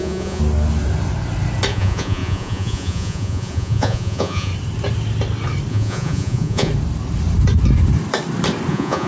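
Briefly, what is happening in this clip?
Metal spatula scraping and clinking against a steel wok as pork and chilies are stir-fried, sizzling in the oil. A low rumble runs underneath.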